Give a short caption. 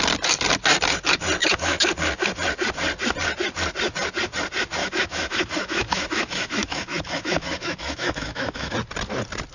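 Hand saw cutting through a dead, barkless branch.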